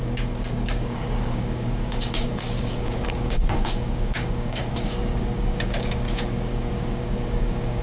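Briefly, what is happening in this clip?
Scattered light clicks and ticks over a steady low hum.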